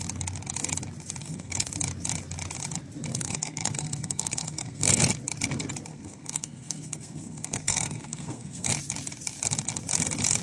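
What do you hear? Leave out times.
Footsteps crunching and rustling through dry fallen leaves on a dirt path, over a steady low rumble in the background.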